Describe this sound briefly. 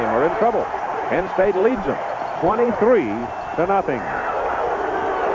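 Voices that sound like speech but were not picked up as words, over the steady noise of a large stadium crowd, as heard on an old TV broadcast.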